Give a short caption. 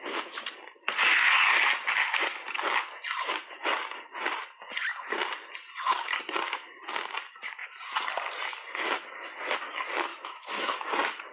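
Shaved ice being bitten and chewed in big mouthfuls: a dense, continuous crunching and crackling.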